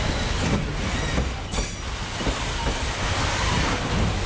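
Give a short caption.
Loaded bauxite freight wagons rolling past close by. Steel wheels rumble and clack over the rail joints, with brief faint wheel squeal now and then.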